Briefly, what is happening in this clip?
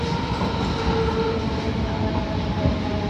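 Red regional electric multiple unit pulling into the station, its running gear rumbling under a steady whine of two tones that slowly fall in pitch as it slows.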